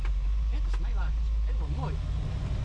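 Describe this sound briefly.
A 1974 Dodge Challenger's engine running, heard from inside the cabin as a steady deep rumble.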